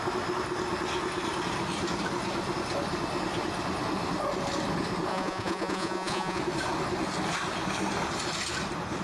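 Vintage electric streetcar passing close by on its rails, a steady running noise with scattered sharp clicks and rattles from the wheels and car body.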